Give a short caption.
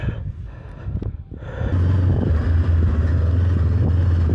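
Adventure motorcycle being ridden at a steady pace on a dirt track: a steady low engine note with wind noise on the microphone.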